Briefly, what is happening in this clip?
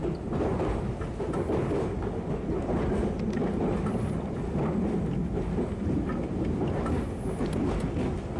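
Class 483 electric train (converted 1938 London Underground tube stock) running along the track, heard from inside the carriage: a steady low rumble of wheels on rails with occasional clicks.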